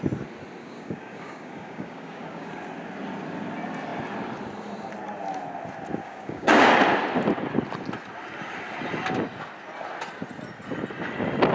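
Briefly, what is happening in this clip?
Several sharp bangs and blasts over steady street noise, a few small ones early on.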